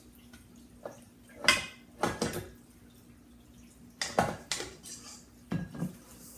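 A spatula and wire whip clinking and knocking against a stainless-steel stand-mixer bowl as dough is scraped off the whip, then the bowl clunking as it is lifted off the mixer; a few short clatters with pauses between.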